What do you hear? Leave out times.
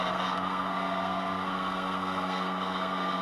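PowerKing PK0915 wood chipper's gas engine running steadily at full speed, with a few brief crackles as branches pass through the chipper.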